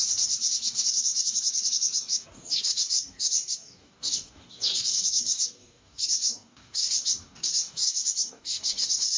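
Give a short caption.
Golden-headed cisticola (burung flamboyan) singing.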